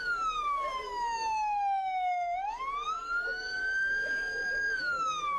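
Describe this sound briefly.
Police-style siren of a gendarmerie patrol car, sounding a slow wail that rises and falls.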